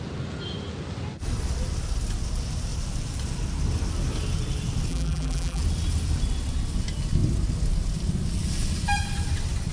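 Masala-coated fish and crabs frying in oil on a large flat griddle (tawa): a steady sizzle that sets in about a second in, over the low rumble of road traffic. A short horn toot stands out about eight and a half seconds in.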